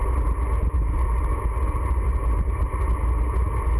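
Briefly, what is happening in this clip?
Loud, steady wind rumble on a road bike's handlebar-mounted action camera moving at speed.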